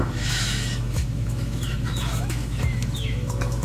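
Chickens making noise: a few short calls, each falling in pitch, in the second half, over a steady low hum.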